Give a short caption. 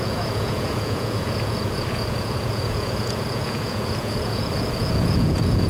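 Insects in the grass chirring: a steady, high, finely pulsing trill that runs on without a break.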